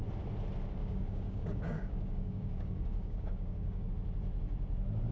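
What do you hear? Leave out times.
1968 VW Baja Bug's engine heard from inside the cabin on the road.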